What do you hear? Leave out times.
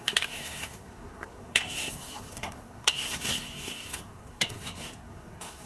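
Metal charcoal baskets, tongs and an ash tool clinking and scraping on a Weber kettle's charcoal grate as burning briquettes are tipped out and pushed into one pile. The sound comes in about seven short, irregular bursts of rattling and scraping with a few sharp clicks.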